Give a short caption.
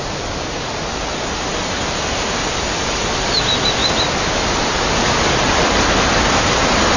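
Forest ambience.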